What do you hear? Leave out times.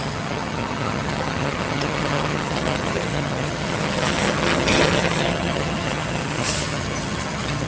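Heavy diesel trucks passing close by: a Hino 500 tanker truck goes past.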